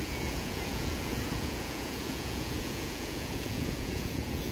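Wind noise on the microphone, a low uneven rumble, over the steady wash of breaking surf on a sandy beach.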